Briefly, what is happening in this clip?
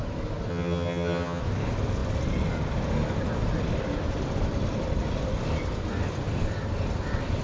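Street noise dominated by a motor vehicle's engine running close by, a steady low rumble that does not rise or fall, with faint voices beneath it.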